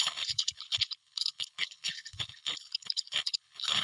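Computer keyboard typing: an irregular run of short key clicks as a terminal command is typed.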